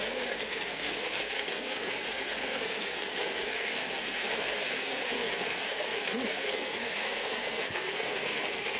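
Water gushing out of an opened outlet valve in a dam wall, a steady rushing and splashing.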